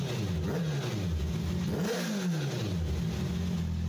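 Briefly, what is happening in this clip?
Big-bike motorcycle engine, already warmed up, revved in about six quick throttle blips that rise and fall in pitch.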